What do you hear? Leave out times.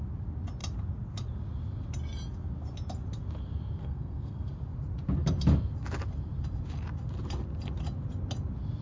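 Lug nuts being threaded by hand onto a steel wheel's studs: scattered light metallic clicks and jingles of the nuts.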